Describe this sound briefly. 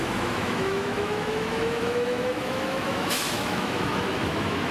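Metro X'trapolis electric train accelerating at the platform.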